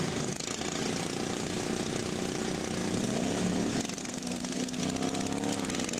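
Two racing riding lawn mowers running hard as they pass. Their engine pitch rises about two and a half to three and a half seconds in, then holds steady.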